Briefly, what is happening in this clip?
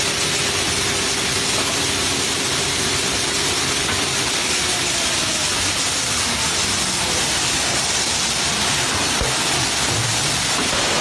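Adhesive tape slitting and rewinding machine running: a steady hiss with a low motor hum as it slits a wide roll of red printed packing tape into narrow rolls.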